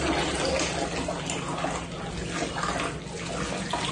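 Water running from a kitchen tap and splashing into the sink as dishes are rinsed under it by hand.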